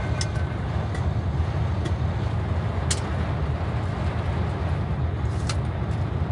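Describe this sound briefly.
Heavy rain and wind heard from inside a vehicle cab.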